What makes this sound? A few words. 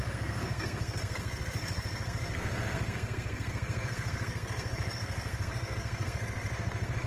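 truck engine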